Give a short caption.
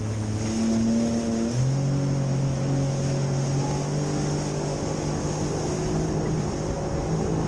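Sea-Doo personal watercraft engine running under way.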